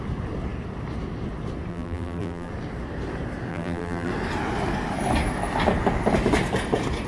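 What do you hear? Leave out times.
City street traffic noise runs steadily.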